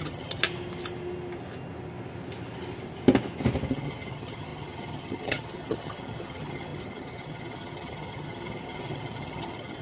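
A plastic spatula scraping spice paste off a stone pestle and tapping against a stone mortar, with a cluster of louder knocks about three seconds in and a few lighter clicks after, over a steady low hum.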